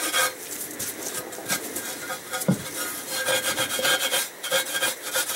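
Red Scotch-Brite abrasive pad scrubbed in quick back-and-forth strokes over the finned sump of a 1982 Kawasaki Z1000J engine, keying the surface for paint. The scrubbing stops for a couple of seconds after about a second, with a single knock in the gap, then picks up again.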